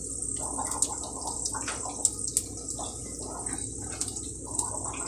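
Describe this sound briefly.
Egg rolls deep-frying in hot oil in a cast-iron skillet: a steady sizzle with frequent small pops and crackles.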